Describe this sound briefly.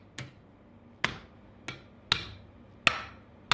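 Blacksmith's hand hammer striking red-hot steel on an anvil while shaping a hoe blade.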